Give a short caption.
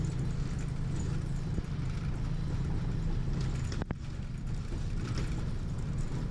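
Mercedes-Benz city bus driving, heard from inside the passenger cabin: a steady low engine hum and road rumble whose pitch shifts a little as the bus moves through traffic.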